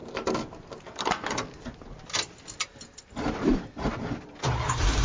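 Clicks, knocks and key jingling in the cab of an old Dodge pickup, with a few short high beeps midway. About four and a half seconds in, the truck's engine starts and runs with a steady low rumble.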